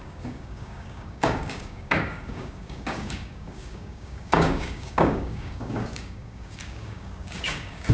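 Wooden picture frames of large framed paintings knocking against one another as they are tipped forward through a leaning stack and set back: three pairs of sharp clacks.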